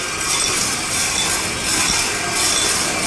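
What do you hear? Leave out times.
Green coffee beans tumbling and rattling inside the rotating drum of an MKS-CRG400 coffee roaster over a gas flame: a steady rustling hiss that swells and fades in a rough, repeating rhythm as the beans cascade.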